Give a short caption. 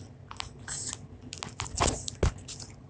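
Scattered crunches and clicks of someone biting into a frozen banana ice pop.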